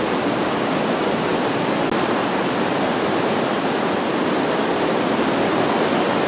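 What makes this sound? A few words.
floodwater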